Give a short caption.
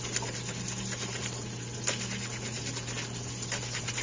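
A soapy cloth diaper being scrubbed by hand in a laundry sink: wet, lathered fabric rubbing and squelching.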